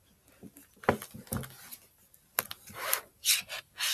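Pages of a large hardcover picture book being turned and flipped by hand: a run of short papery rustles and swishes with a few sharp ticks, starting about a second in and getting busier near the end.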